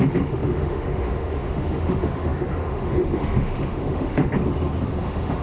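Irish Rail passenger train running at speed on the line, a steady loud rumble with a few sharp clicks from the wheels.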